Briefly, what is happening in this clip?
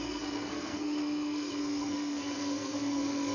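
Wood lathe spinning a wooden vase while it is sanded by hand.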